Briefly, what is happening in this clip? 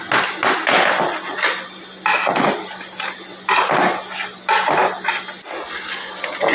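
Metal spatula scraping and knocking against an aluminium baking pan while cutting a piece of cake loose and sliding under it: a scattered series of sharp clicks and short scrapes.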